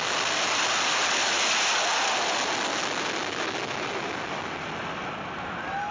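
Jet engines of two drag cars at full power, launching and running down the strip side by side: a loud, even jet roar that fades in its higher range near the end as the cars pull away.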